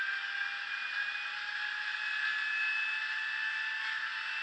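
Sound-decoder recording of a Class 70 diesel locomotive engine, played through a tiny speaker in an N gauge model, with its engine note rising slowly and steadily in pitch as it runs up. The sound is thin, with no bass.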